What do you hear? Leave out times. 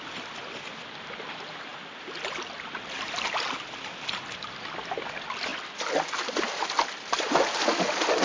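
Shallow river water running over stones.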